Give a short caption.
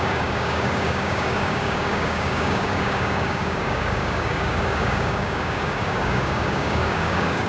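Diesel engine of a Volvo demolition excavator running steadily, a continuous low mechanical rumble.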